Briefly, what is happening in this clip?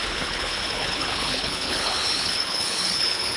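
Large coach driving past close by and pulling away on a wet street.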